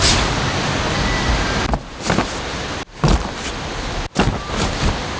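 Camping gear being handled and packed: several knocks and thuds of gear bags and a plastic storage box over a steady outdoor hiss. The sound breaks off abruptly a few times between short clips.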